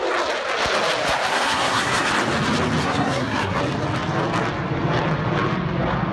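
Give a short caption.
Fighter jets' engines passing low overhead, loud, with a sweeping rise and fall in tone.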